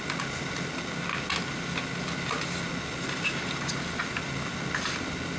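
Handling noise of a 2.5-inch SSD and its rubber shock-absorber frame being fitted together: faint, scattered light clicks and taps, a little stronger about a second in, over quiet room tone.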